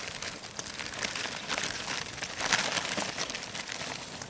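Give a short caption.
Campfire crackling and sizzling as pork chops cook on a wire grill over the wood fire: a dense run of small pops over a hiss, with two louder surges.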